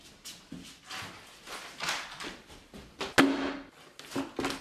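Papers and a thick binder rustling as they are handled on a table, with one sharp thump about three and a half seconds in.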